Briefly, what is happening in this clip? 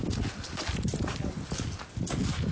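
Footsteps on frozen, snow-patched ground: a run of irregular steps.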